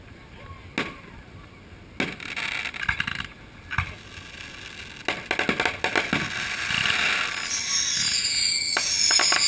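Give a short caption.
Aerial fireworks going off: sharp bangs of shells bursting, some in quick crackling clusters, with stretches of hissing noise between them.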